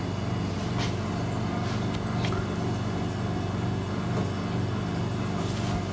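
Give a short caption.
Steady low machine hum, with a few faint clicks over it.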